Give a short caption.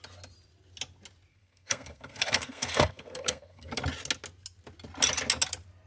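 Dishes and utensils clinking and clattering in irregular knocks.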